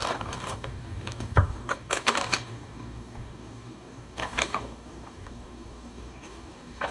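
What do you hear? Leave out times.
Plastic bag of wheat starch crinkling and rustling in the hands in short spells as it is opened and handled.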